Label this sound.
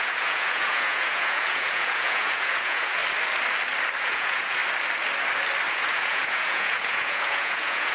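crowd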